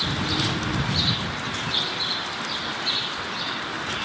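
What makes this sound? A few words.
bird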